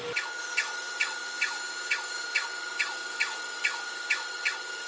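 Bandsaw running and cutting through MDF, with a steady whine and a regular tick about two and a half times a second.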